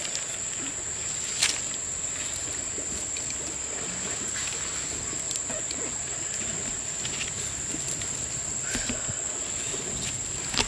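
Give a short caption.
Steady high-pitched insect trilling over a soft outdoor hiss.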